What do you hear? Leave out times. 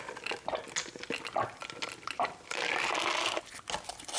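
Close-up mouth sounds of someone chewing crispy fried chicken tenders and fries, with dense crunching throughout.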